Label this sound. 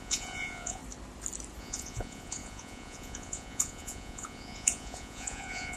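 cat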